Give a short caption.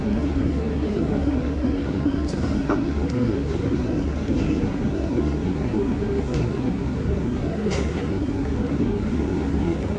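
Steady rumble of a double-decker bus on the move, heard from its upper deck: engine and road noise.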